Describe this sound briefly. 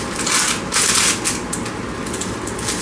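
Metallized Cheez Doodles snack bag crinkling as it is rolled up tightly by hand around the softened noodle and cheese-curl mix.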